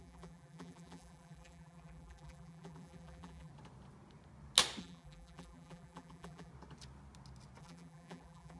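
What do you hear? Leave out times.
Staples being pried out of a wooden canvas stretcher bar with a small flathead screwdriver: light scraping and ticking.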